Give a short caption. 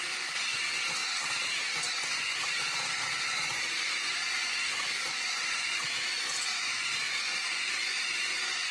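Electric hand mixer running steadily, its beaters creaming butter and sugar in a stainless steel bowl, with a few brief clicks along the way.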